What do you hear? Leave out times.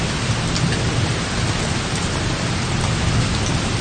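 Light rain falling softly on a window: a steady hiss with single drops ticking now and then.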